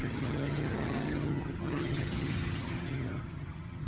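Car engine running as a vehicle moves slowly past close by, a low rumble that grows louder through the second half.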